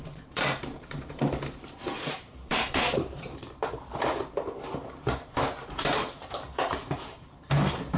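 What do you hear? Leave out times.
Upper Deck The Cup hockey card boxes being handled and opened by hand on a glass counter: irregular knocks, taps and scrapes of cardboard boxes and lids.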